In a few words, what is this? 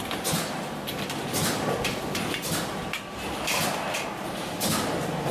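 press brake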